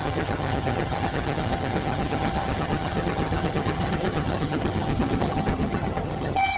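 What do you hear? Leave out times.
GWR 0-6-2T steam tank locomotive No. 5643 passing at speed with its train.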